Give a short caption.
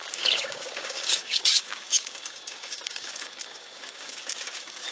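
Budgerigars chirping in short scattered calls, with wings flapping close by.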